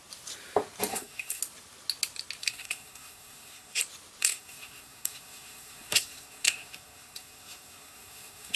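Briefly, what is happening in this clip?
Light metallic clicks and clinks as brass pipe fittings and an adjustable wrench are handled. The taps are scattered and uneven, with a few louder single clinks.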